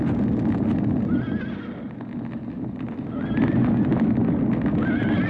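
Panicked horses whinnying, three calls about two seconds apart, over a dense low din and clattering hooves. The horses are frightened by a fire in their stable.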